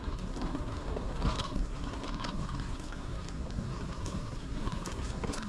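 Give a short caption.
A bicycle ridden over a rough path: a steady rumble of tyres and rattling of the bike.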